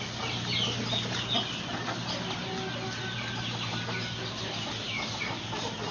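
Chickens clucking in short, scattered calls over a steady low hum.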